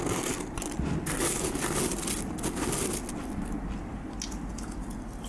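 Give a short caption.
Close-miked eating.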